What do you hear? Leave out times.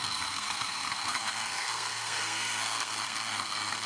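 Craftsman V20 10-inch battery chainsaw running steadily, its chain cutting into a tough hardwood stump without being pressed down.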